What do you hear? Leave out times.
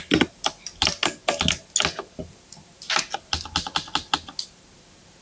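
Typing on a 60% mechanical keyboard with lubed linear switches: keystrokes in irregular quick bursts, separated by short pauses.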